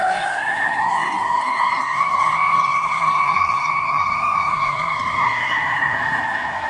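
Fire ladder truck's siren winding up quickly, holding a high pitch for a few seconds, then winding slowly down toward the end.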